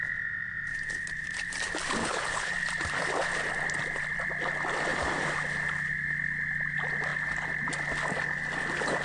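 German shorthaired pointer splashing into a pond and swimming, paddling water as it goes out to a stick. Over it runs a steady, high, unbroken trilling chorus of frogs.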